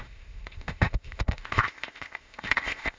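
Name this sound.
camera handling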